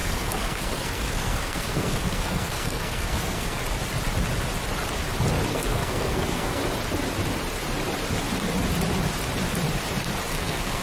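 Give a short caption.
Heavy rain falling steadily, with thunder rumbling low underneath and swelling at times.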